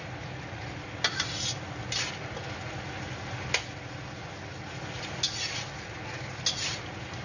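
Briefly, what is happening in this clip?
Shrimp, cucumber and tomato stir-frying in a wok.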